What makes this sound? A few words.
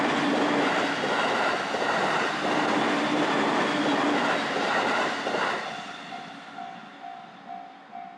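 level crossing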